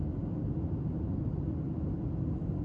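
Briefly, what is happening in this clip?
Steady cabin noise of a Boeing 737-700 in flight, heard from a window seat: an even, low rumble of engine and airflow noise during the descent toward landing.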